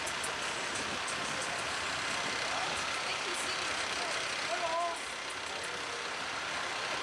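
A steady running noise, most likely a motor vehicle's engine on the street, with faint voices behind it and a brief louder voice about four and a half seconds in.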